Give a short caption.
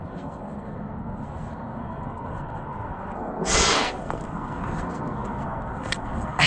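A climber moving on granite, heard close to the body: scuffs and scrapes of hands and shoes on the rock and light clinks of climbing gear over a steady rushing background.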